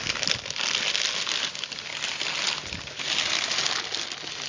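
Pink anti-static plastic bag crinkling and rustling as it is pulled down off a large amplifier, in several swells of crackly plastic noise.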